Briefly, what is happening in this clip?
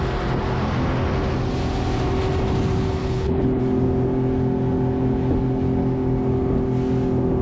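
Small open motorboat's engine running steadily at cruising speed, with the rush of water along the hull and wind.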